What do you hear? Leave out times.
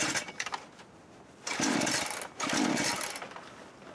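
A Poulan Pro PP4218A 42cc two-stroke chainsaw being pull-started again and again in the cold.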